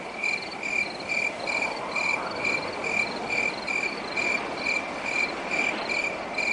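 A night insect chirping steadily, about four short chirps a second, faint over a low background hiss.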